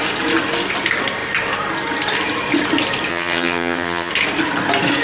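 Water running from the tap of a salon shampoo basin as hair is washed: a steady rush with small splashes and clicks. It cuts off suddenly near the end.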